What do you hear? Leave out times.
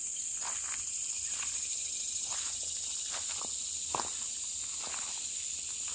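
Steady high-pitched drone of an insect chorus, with irregular footsteps rustling through weeds and brush.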